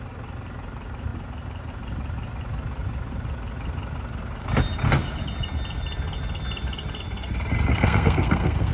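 Decorated light trucks driving out one after another, their engines running as a low steady rumble. About four and a half seconds in there are two short sharp bursts, and near the end the engine noise grows louder as a truck passes close by.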